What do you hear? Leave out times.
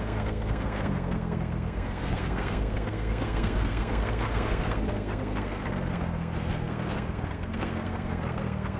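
Motorcycle on the move, its engine running under heavy wind noise on the microphone.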